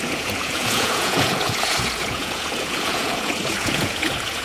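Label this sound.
waves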